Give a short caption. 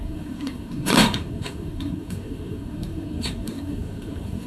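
Plastic scale model truck handled in the fingers.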